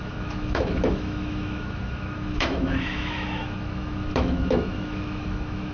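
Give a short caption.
Hammer blows on a tire skate wedged under the front wheel.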